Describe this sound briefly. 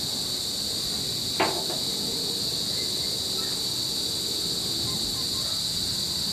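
Steady, high-pitched chorus of insects.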